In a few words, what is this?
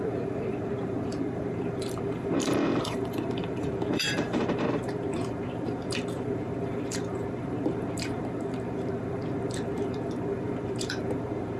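chewing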